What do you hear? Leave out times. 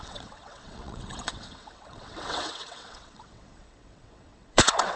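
Water splashing and sloshing as a small boat is paddled across shallow water, with a few light knocks.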